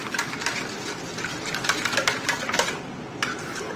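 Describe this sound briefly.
Thinned mustard paste being stirred in a steel bowl: wet sloshing with quick, irregular clicks and scrapes against the bowl.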